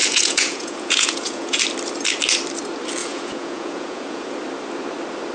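Crushed red pepper being ground over the food: crunchy, crackling clicks in quick clusters that stop about three seconds in, leaving a faint steady hum.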